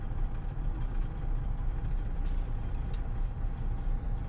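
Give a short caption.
A heavy truck's engine and road noise inside the cab while driving.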